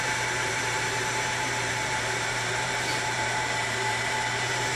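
Steady fan-like whir with a low electrical hum and faint steady whines, with no distinct events.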